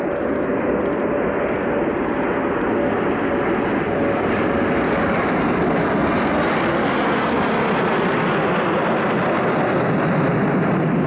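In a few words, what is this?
jet aircraft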